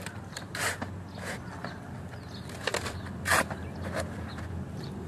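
A steel shovel scraping and crunching into a pile of damp sand, loads tipped into a metal wheelbarrow: a series of short strokes, the loudest about three and a half seconds in.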